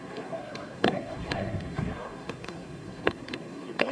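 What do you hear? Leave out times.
Players shouting across an outdoor football pitch.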